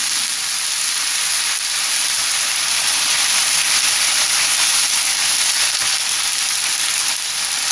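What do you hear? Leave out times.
Braising chicken and hairy gourd sizzling and bubbling in a wok after water has been added, with a wooden spatula stirring and knocking against the pan a few times.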